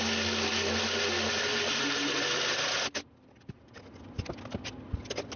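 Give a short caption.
Steel hand tools and engine parts clinking and clattering against a small-block Chevy engine block and its steel cart.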